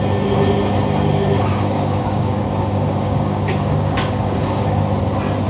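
Old front-loading washing machine running, its motor humming steadily as the drum turns the laundry, with two short knocks a little over halfway through.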